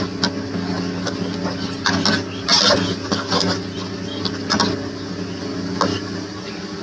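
Metal ladle stirring in a large aluminium cooking pot of water and sliced vegetables, knocking and scraping against the pot in irregular clinks, over a steady low hum.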